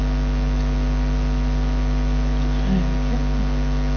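Steady electrical mains hum, an even drone with fixed tones that does not change.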